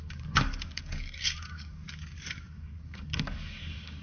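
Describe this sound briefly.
Keys jangling on a keyring as a key is worked into and turned in a front-door deadbolt, with sharp metallic clicks.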